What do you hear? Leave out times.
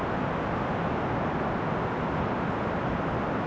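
Heavy rain falling steadily: an even, unbroken rushing noise that stays at the same level throughout.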